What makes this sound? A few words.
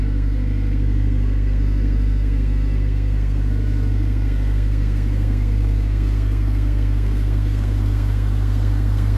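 boat engine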